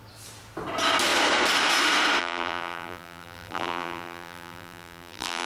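Barbell loaded with bumper plates hitting the lifting platform about a second in, banging and bouncing with a rattle of plates that dies away over about two seconds. A lighter knock follows, then a second sharp bang as the bar lands on the platform near the end.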